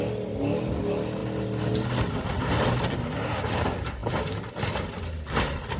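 A pickup engine revving hard as it yanks a chained, wrecked Toyota pickup, then the Toyota tumbling over: scraping and crunching metal with a run of hard knocks and a heavy thud about five and a half seconds in.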